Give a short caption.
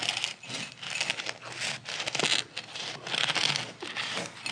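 Serrated bread knife sawing through a crusty bread roll on a plate.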